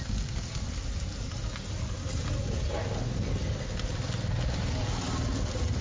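Food sizzling and crackling as it cooks, with scattered small pops, over a louder steady low rumble.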